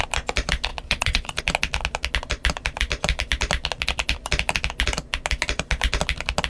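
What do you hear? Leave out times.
Steady, fast typing on a GMK67 mechanical keyboard fitted with Milk Princess linear switches (MMD Princess stem and 53 g spring in a Gateron Milky Red housing) and YQ Dolch Cherry keycaps: a dense, unbroken stream of keystrokes.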